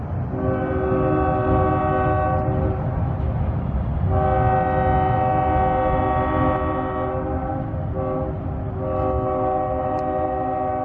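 Diesel locomotive's multi-tone air horn sounding three blasts, the middle one the longest, over the low rumble of the passing train.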